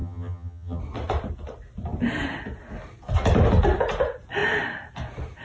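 Small hooves of young goat kids tapping and scuffing on a laminate wood floor, with a louder thump about halfway through as a kid jumps up onto a person lying on the floor.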